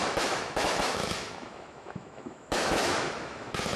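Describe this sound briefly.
Night Terror multi-shot firework cake firing: a long run of loud shots and aerial bursts, often two or three in quick succession, each report trailing off in echo and crackle.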